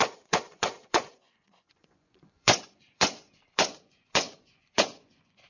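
A string of gunshots: five quick pistol shots about a third of a second apart, then, after a pause of about a second and a half, five AR-15 rifle shots about half a second apart.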